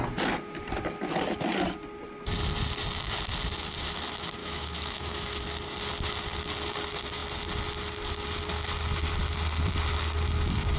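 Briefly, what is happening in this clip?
Electric arc welding on steel: a few knocks.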